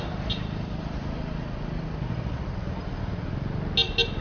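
Honda CBR250R single-cylinder engine running at low speed, heard from the rider's seat as a steady low rumble. Two pairs of short sharp clicks come at the start and again about four seconds in.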